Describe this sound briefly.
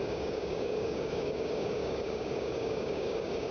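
VL Viima II biplane in flight, its Siemens-Halske Sh 14A seven-cylinder radial engine and propeller running steadily, mixed with wind rush over a wingtip-mounted camera's microphone.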